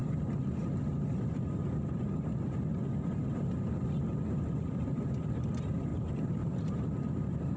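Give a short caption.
Steady cabin noise of an Airbus A320-family airliner climbing out after takeoff: a deep, even rumble of the jet engines and rushing air, heard from inside the cabin.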